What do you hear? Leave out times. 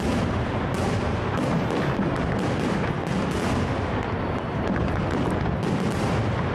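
Pirotecnia Europla aerial fireworks display in full barrage.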